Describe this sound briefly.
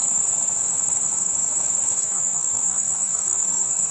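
Steady high-pitched drone of insects shrilling.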